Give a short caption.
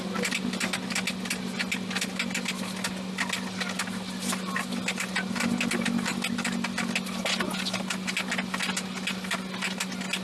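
Foam roller rolling under a body on a tiled floor: a dense run of small irregular clicks and rattles, over a steady low hum.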